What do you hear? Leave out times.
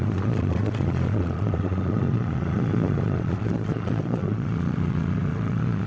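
Motorcycle engine running while riding, a steady low engine note that shifts in pitch a few times with changes in throttle.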